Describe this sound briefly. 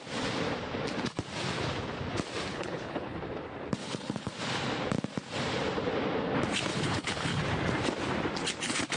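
Daytime aerial fireworks bursting overhead in a dense barrage.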